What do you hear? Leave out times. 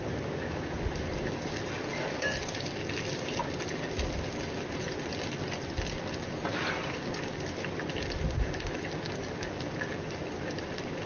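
Ghewar batter frying in hot fat in a tall steel pot.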